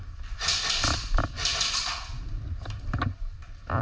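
Footsteps on a staircase and the rustle and knock of clothing and gear against a body-worn camera as players climb the stairs, with scattered sharp clicks and knocks and two longer hissing rustles about a half and one and a half seconds in.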